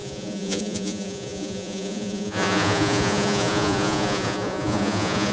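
Murray 20-inch side-discharge push mower's engine running steadily as it cuts grass. About two and a half seconds in it comes close by and grows much louder and noisier for about three seconds, then drops back as it moves away.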